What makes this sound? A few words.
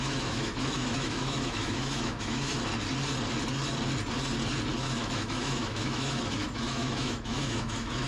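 truck engine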